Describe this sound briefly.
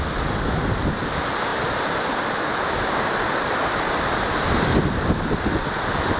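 Wind buffeting a handlebar-mounted action camera's microphone during a bicycle ride: a steady rushing noise with low rumbling gusts that come and go.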